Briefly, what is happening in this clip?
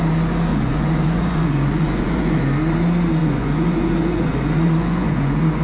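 Nuhn self-propelled sand bedder running while its spreader throws sand out the side.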